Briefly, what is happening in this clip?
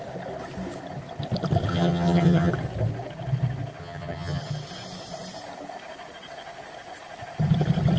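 Scuba diver breathing through a regulator underwater: a short hissing inhale.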